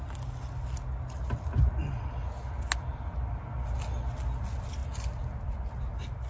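Hand handling bones in dry leaves and dirt: scattered small rustles, scrapes and clicks, with a low thump about two seconds in and one sharp click about three seconds in, over a steady low rumble.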